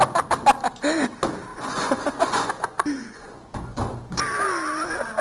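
Two teenage boys scuffling: a rapid run of sharp smacks and thumps, with yelps and shouts between them.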